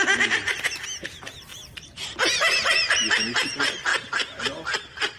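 Laughter in two bouts: a short burst at the start, then a longer run of rapid, high giggling from about two seconds in that trails off near the end.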